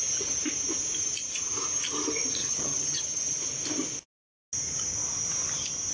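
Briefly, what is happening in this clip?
A steady, high-pitched insect drone from a chorus of insects, with faint clicks of chopsticks on porcelain rice bowls.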